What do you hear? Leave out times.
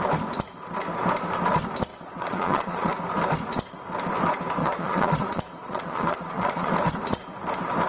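1914 Economy Model D single-cylinder hit-and-miss engine running: a fast, even clatter of mechanical clicks.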